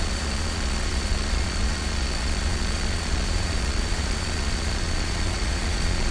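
Steady electrical mains hum and hiss from the recording microphone, with a faint, steady high-pitched whine and no other sound.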